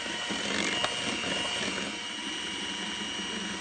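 Electric hand mixer running steadily, its twin beaters whipping coconut cream in a stainless steel bowl, with one sharp tick about a second in.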